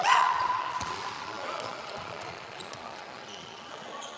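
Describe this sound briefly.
Volleyball rally in a large sports hall.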